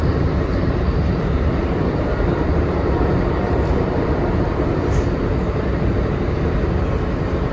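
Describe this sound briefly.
Passenger train running at speed, heard from inside the coach: a steady rumble of wheels on rail.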